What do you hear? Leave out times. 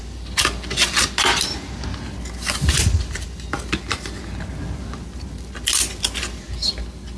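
A stack of glossy Stadium Club football trading cards being thumbed through and peeled apart one by one: irregular soft clicks and slaps of card on card, some cards sticking together.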